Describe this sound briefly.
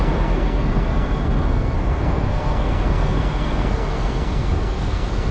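CLAAS Axion 930 tractor's diesel engine running steadily under load, its note shifting up and down a little as engine speed changes.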